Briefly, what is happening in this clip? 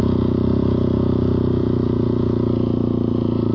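ATV engine running while riding along.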